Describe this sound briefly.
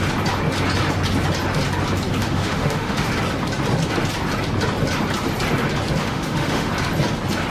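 Old line-shaft-driven lathe and overhead shafting running: a steady, dense clatter of gears and belts over a low hum.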